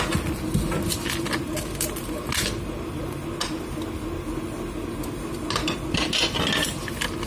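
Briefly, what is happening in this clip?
Hands handling small black plastic tape-holder parts and peeling black adhesive dots off a backing sheet: scattered light clicks and taps.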